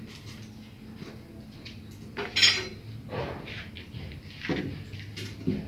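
A comal griddle being set in place on a wood-fired stove: a handful of separate clattering knocks and scrapes. The loudest comes about two and a half seconds in and rings briefly, and a sharp knock follows near the end.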